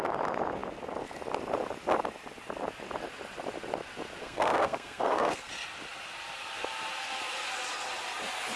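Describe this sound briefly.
Trains at a station platform.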